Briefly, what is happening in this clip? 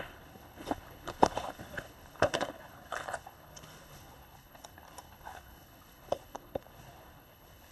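Kitchen knife chopping a red bell pepper on a wooden cutting board.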